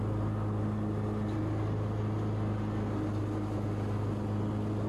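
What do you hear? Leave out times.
John Deere Z-Trak zero-turn mower running steadily while mowing, a loud, even engine hum with no change in pace.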